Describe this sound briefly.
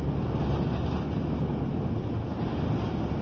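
Interior noise of a moving MTA city bus: a steady wash of engine and road noise with no pauses.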